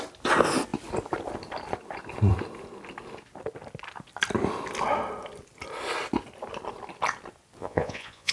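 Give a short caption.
Close-miked eating.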